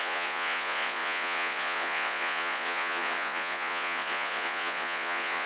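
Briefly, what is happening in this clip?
Audience applauding steadily, with one pair of hands clapping close by.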